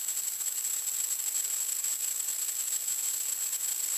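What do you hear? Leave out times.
Steady static hiss from an analog FPV video link's audio channel, with a thin high-pitched whine running through it and no motor pitch following the throttle changes.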